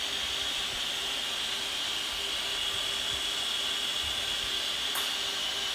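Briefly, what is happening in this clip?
Steady shop machine noise: an even hiss with a constant hum underneath.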